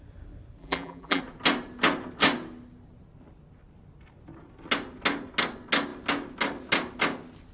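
Knocking on a wooden door: five quick knocks, a pause of about two seconds, then eight more at about three a second, each with a short hollow ring.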